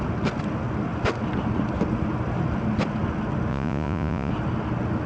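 Steady low background rumble with three short, sharp clicks spread through it.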